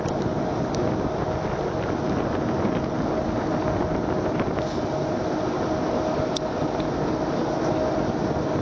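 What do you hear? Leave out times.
Boat engine running at a steady hum, with wind on the microphone and rushing water beneath it.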